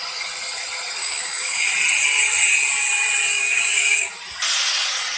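Handheld angle grinder with a thin cutoff disc running. From about one and a half seconds in to just past four it cuts through a 304 stainless steel rod with a loud, high-pitched screech, then spins on freely.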